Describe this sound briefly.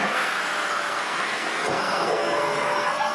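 Sharp EC-KP7F-A stick vacuum cleaner running continuously while its nozzle sucks up a polyester skirt.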